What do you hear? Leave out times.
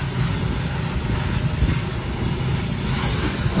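Pressure washer running, its wand spraying a hard jet of water against a monster truck's chassis and tires: a steady hiss over a low rumble.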